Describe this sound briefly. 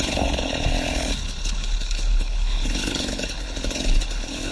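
KTM EXC 250 two-stroke enduro engine revving hard.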